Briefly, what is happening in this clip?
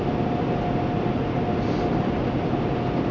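Cab interior of a 2016 Kenworth T680 semi with a Paccar MX13 diesel cruising at highway speed: a steady low engine drone under tyre and road rush, with a thin high whine held above it.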